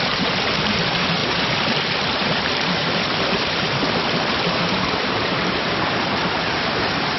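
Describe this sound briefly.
Small mountain stream rushing and splashing over rocks in little cascades, a steady sound of running water.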